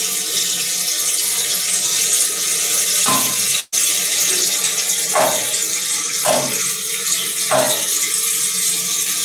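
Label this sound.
frying pan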